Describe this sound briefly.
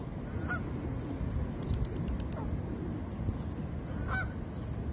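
Canada geese honking.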